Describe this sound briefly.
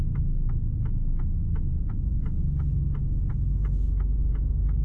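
Inside the cab of a 2019 Mercedes-Benz Actros lorry on the move: a steady low engine and road drone.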